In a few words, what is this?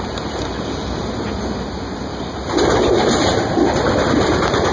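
pigeon wings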